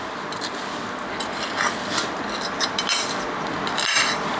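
A metal spoon clinking and scraping against a plate as it cuts into an oats pancake: a few light taps, then two sharper clinks about three and four seconds in.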